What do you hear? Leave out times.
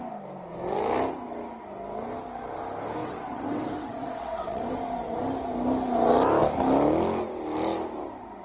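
A car doing donuts in tyre smoke, its engine revs rising and falling again and again over tyre squeal.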